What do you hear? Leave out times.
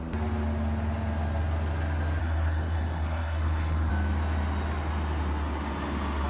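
Low, steady rumble of a nearby motor vehicle engine over street traffic noise.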